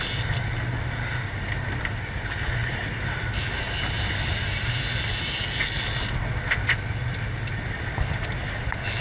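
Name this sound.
boat engine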